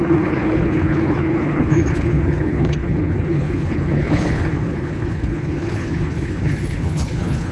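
Steady engine and road noise heard inside the cabin of a car moving along a town street, a low, even hum with no sudden events.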